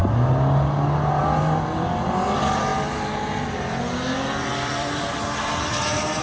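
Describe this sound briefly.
Honda K24 four-cylinder drag car making a full-throttle quarter-mile pass, heard from the side of the strip.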